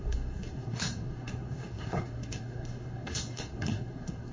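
A few faint, sharp clicks of chrome trading cards being flipped through a stack by hand.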